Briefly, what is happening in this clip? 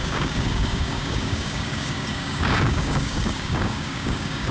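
Concrete-pouring machinery running steadily: the small petrol engine of a flexible-shaft concrete vibrator and a concrete pump truck.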